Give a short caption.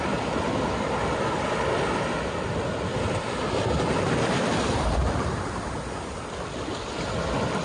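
Small ocean waves breaking and washing up a sandy beach, the foaming water hissing up the shore and draining back in slow surges.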